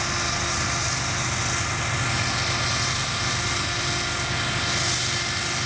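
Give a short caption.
Diesel-electric freight locomotives running.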